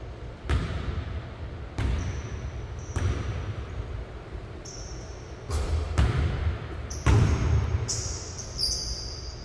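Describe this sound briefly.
Basketball bouncing and thudding on a hardwood gym floor at an irregular pace, each thud echoing through the large hall. Short high sneaker squeaks come in between.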